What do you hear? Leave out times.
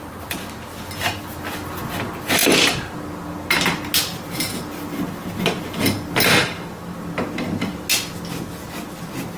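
Screwdriver work on the sheet-metal back of an LCD TV panel.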